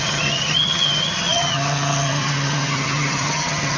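A Lincoln Town Car's V8 engine held at steady high revs during a burnout, the rear tyres spinning and smoking against the road. The engine note steps down slightly about one and a half seconds in, and a wavering high squeal rides over it for a moment near the start.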